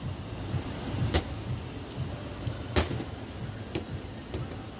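Sharp metallic clacks as a metal tool snaps onto and knocks against the SUNREE L550 work light's magnetic base on a metal bench: two loud clacks about a second and a half apart, then two lighter ones, over a steady low hum.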